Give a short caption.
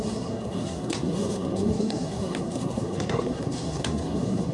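Plastic packaging rustling and crinkling as a blue poly mailer is opened and a black bubble-wrap parcel is handled and cut with scissors.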